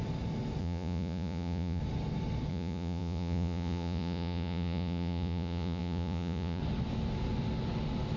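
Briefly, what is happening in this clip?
Small propeller airplane's engine droning steadily in flight, heard from inside the cabin, with a steady high whine over the low drone.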